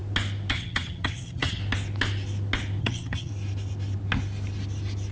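Chalk writing on a chalkboard: a run of irregular sharp taps and short scrapes, about two a second, as the letters are written, over a steady low hum.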